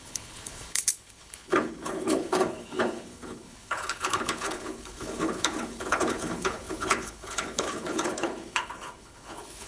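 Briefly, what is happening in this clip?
Ratchet socket wrench clicking in rapid runs as M8 bolts are driven into a steel door hinge, with a short pause part-way through.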